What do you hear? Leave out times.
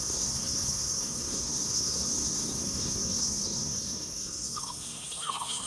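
Tropical forest insects droning steadily at a high pitch.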